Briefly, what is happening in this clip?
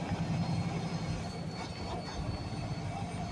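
Semi truck's diesel engine running at low speed while the truck creeps through a parking lot, heard from inside the cab as a steady low rumble.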